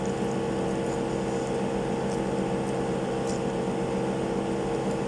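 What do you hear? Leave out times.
Steady electrical hum from a kitchen appliance.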